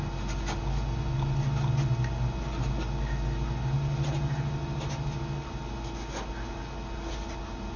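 Marker pen writing on paper: faint, scattered short scratches and taps as small numbers are written. A low background hum fades about five and a half seconds in.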